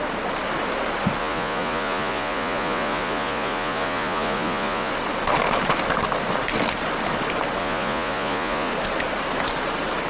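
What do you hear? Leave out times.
Steady rush of a shallow creek running over a gravel and cobble bed. A few short sharp clicks break through it.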